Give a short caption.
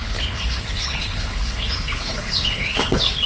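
Woodland ambience.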